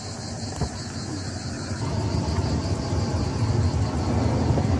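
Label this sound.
ambience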